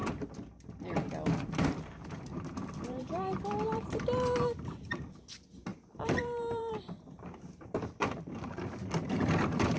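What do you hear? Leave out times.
A plastic Cozy Coupe toy car being rolled and handled, knocking and clattering over a doorway and deck boards in a string of sharp bumps.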